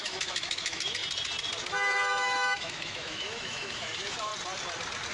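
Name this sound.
vehicle horn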